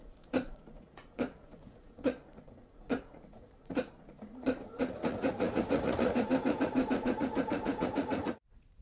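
Brother SE600 embroidery machine starting a new colour section: a few slow, separate needle strokes, then fast, even stitching at about ten stitches a second that cuts off abruptly near the end.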